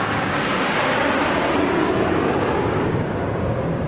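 Military jet aircraft flying past overhead: a steady rush of jet engine noise whose tone sweeps slowly down and back up as the aircraft pass.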